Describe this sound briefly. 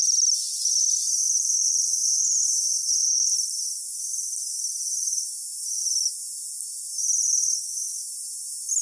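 Japanese waxwings calling.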